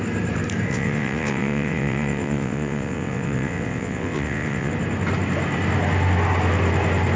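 Heavy diesel truck running as it creeps past close by in slow traffic, a steady low engine rumble that grows louder about five and a half seconds in.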